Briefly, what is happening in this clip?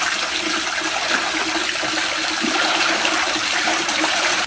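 Water pouring from a spout into a shallow pool and splashing.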